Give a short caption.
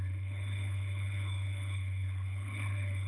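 Engine of a Kanga Kid tracked mini skid steer running steadily as the machine drives, heard close up as a loud, even, low drone.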